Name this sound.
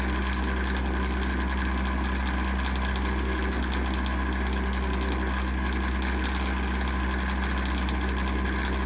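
EV charger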